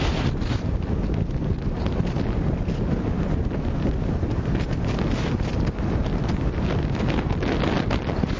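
Strong wind buffeting on the microphone of a camera moving fast along a road: a steady, loud, low rush with irregular flutter.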